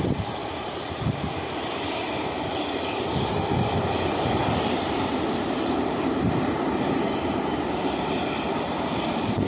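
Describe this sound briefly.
Twin-engine jet airliner on low final approach.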